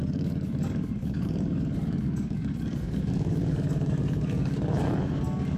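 ATV engine running steadily, picking up a little about three and a half seconds in.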